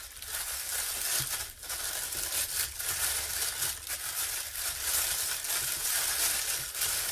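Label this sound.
plastic wrapping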